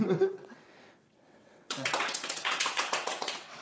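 A laugh, then halfway through a small group of people clapping their hands for under two seconds.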